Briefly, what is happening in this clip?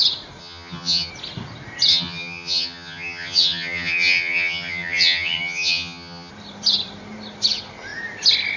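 Small garden songbirds calling faintly.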